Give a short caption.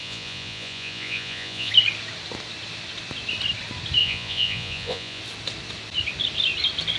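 Small birds chirping in short, high, scattered calls over a quiet outdoor background.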